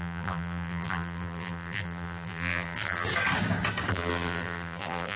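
Metal clattering and scraping from a refrigerator's black wire-on-tube condenser coil being handled, with light clicks and two loud scraping bursts about three and four seconds in.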